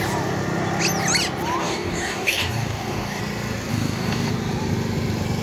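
Long-tailed macaques giving short, high-pitched squeals as they chase and squabble over food, several calls bunched in the first half. Under them a vehicle engine idles steadily.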